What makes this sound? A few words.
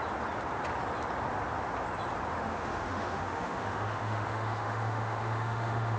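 outdoor ambience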